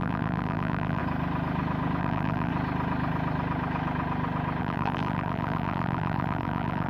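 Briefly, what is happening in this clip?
Farm tractor's diesel engine running steadily as the tractor creeps along towing a hay trailer and side-mounted bale loader, with two faint ticks along the way.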